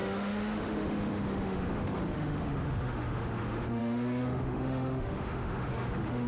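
Car engine driven hard around an autocross course. Its pitch falls early on, holds through the middle and climbs again near the end as it revs between corners, over heavy wind and tyre noise.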